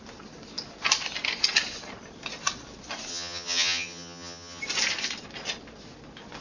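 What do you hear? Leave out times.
Sheets of paper rustling in several short, irregular bursts as they are handled and turned over.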